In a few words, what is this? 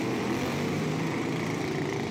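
lawn mower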